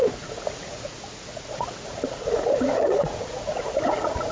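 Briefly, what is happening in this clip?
Muffled underwater sound picked up by a camera held below the surface.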